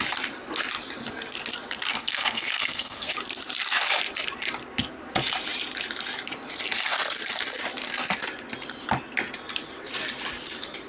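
Foil trading-card pack wrappers crinkling and tearing as the packs are opened and handled, in irregular bursts that die down near the end.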